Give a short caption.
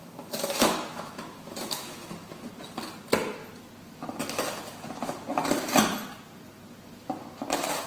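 Tonkinese cat chewing and tearing at a cardboard box.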